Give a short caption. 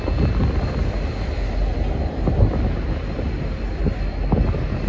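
V/Line N-class diesel locomotive running at a station.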